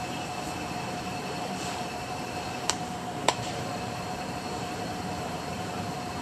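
Kollmorgen N6M4 motor running slowly on a test stand, giving a steady electrical hum and whine. Two sharp clicks come about two and a half seconds in, roughly half a second apart.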